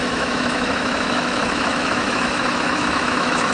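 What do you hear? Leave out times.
Heavy truck's diesel engine running steadily at low speed as the 25-metre truck-and-trailer combination moves slowly.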